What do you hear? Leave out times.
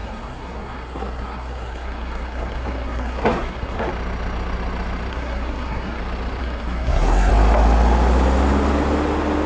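John Deere backhoe loader's diesel engine running and revving up under load several times as the hydraulic arm and bucket work, with a few sharp clanks of the bucket and linkage.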